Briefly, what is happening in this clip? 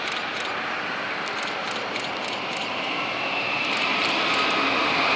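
Three-car Queensland Rail electric multiple-unit train approaching and passing, a rushing rail noise growing steadily louder.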